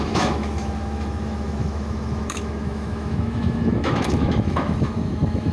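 Hitachi UH083 long-reach excavator's diesel engine running steadily, with a hydraulic hum that swells about three and a half seconds in as the long arm moves the bucket. Several short sharp knocks from the working arm and bucket come through over it.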